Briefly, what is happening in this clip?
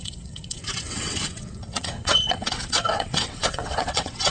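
Metal top plate of a gas stove clinking and knocking as it is washed.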